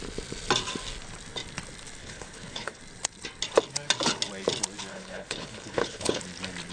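Ground beef, corn and tortilla strips sizzling in a stainless steel pan while a plastic spoon stirs and scrapes through them, with sharp clicks of the spoon against the pan.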